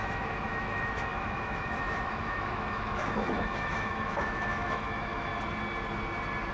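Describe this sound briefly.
Class 458/5 electric multiple unit heard from inside a motor carriage. The whine of its traction motors falls steadily in pitch over the running rumble as the train slows, with a few sharp knocks from the wheels over the track.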